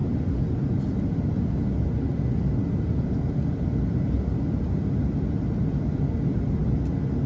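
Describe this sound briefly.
Steady low rumble of an airliner cabin in flight, from engine and airflow noise.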